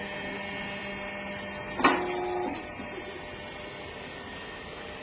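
Steel wool scrubber packing machine running with a steady mechanical hum. About two seconds in there is a sharp clack with a short ringing tone lasting under a second, after which the machine runs on a little more quietly.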